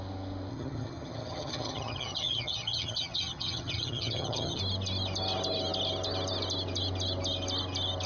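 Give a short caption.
Robin nestlings begging for food.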